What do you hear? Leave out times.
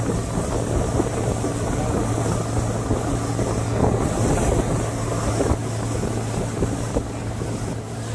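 Outboard motor running steadily at speed, with wind buffeting the microphone and the rush of the boat's wake.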